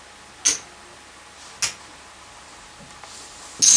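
Poker chips clicking together as a player handles a stack: two single sharp clicks about a second apart, then a louder clatter near the end.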